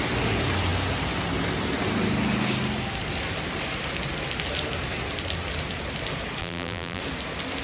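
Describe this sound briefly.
Steady heavy rain falling on wet pavement and puddles, an even hiss of spattering drops.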